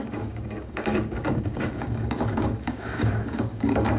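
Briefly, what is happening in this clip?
Thin plastic container being squeezed and handled in the hands, giving faint, irregular crackles and clicks.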